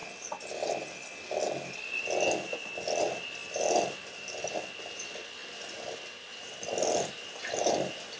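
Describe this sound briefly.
Electric hand mixer running in a stainless steel bowl, creaming Crisco and sugar.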